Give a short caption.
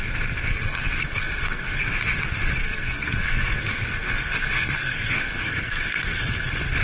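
A full-suspension 27.5-inch mountain bike rolling over a rough grass and dirt trail: steady tyre and drivetrain rumble with wind on the microphone, and frequent short rattles and knocks as the bike goes over bumps.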